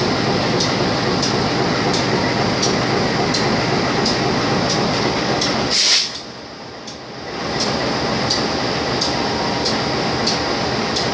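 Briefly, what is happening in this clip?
Stationary diesel locomotive running steadily, with a regular light ticking over its engine noise.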